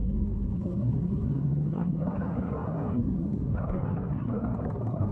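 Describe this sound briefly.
Paramotor engine and propeller droning steadily, its pitch rising and falling several times as the throttle is worked on the low approach to landing.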